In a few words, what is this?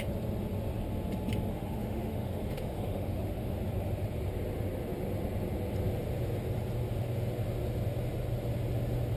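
revolver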